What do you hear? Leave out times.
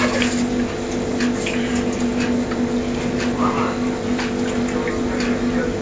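Metal ladle scooping soup out of an Afghan kazan and pouring it into a bowl: faint clinks.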